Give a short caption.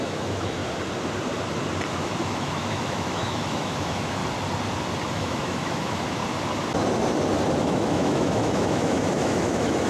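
Water rushing over a stone river weir, a steady roar of falling water that grows louder throughout.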